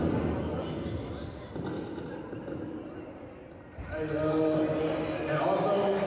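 A voice echoing through a large gym, with a basketball bouncing on the hardwood court. There is a sharp thud right at the start, and the voice grows louder about three and a half seconds in.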